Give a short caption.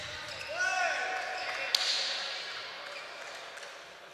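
Badminton doubles play in a large sports hall: sharp racket strikes on the shuttlecock and players' footwork on the court, with players' voices and hall chatter behind.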